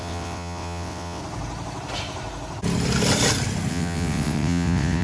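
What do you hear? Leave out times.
Electric ice shaver running.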